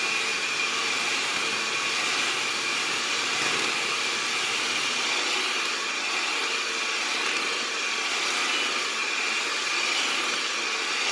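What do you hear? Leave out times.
Electric hand mixer running at a steady speed with a constant whine, its beaters working a crumbly flour, peanut butter and egg dough.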